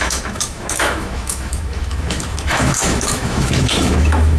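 A scattered series of light clicks, knocks and rustles, as of small objects being handled, with a low hum coming in near the end.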